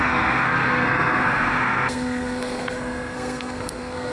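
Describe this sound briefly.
Outdoor roadside noise, traffic-like, with a steady low hum and scattered sharp clicks and knocks. The background changes abruptly a few times.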